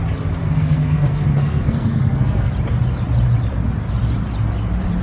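An engine running with a low, steady rumble whose pitch drifts slowly.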